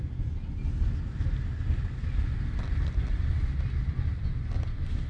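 Car driving, heard from inside the cabin: a steady low rumble of engine and tyres on a road covered in hail slush.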